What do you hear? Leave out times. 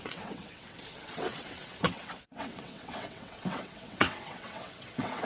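Cooking sounds: a utensil stirring and scraping over a faint steady sizzle, with scattered clicks and a couple of sharp knocks.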